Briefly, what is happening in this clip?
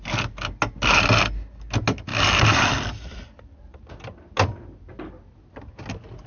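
Brother KH800 knitting machine.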